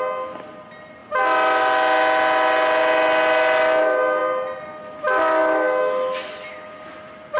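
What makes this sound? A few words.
train horn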